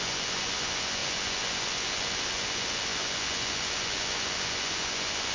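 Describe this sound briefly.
Pure sine-wave speaker test tone at 9245 Hz: a single high-pitched whistle held perfectly steady, without any change in pitch or loudness.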